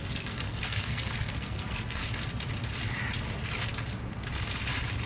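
Plastic bag crinkling and crackling as it is handled, over a steady low rumble.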